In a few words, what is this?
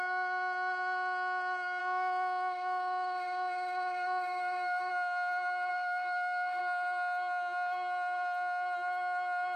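human voice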